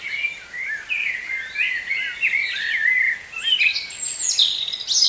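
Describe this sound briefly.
Small birds chirping and twittering in overlapping bouts, high-pitched, with short lulls between the bouts.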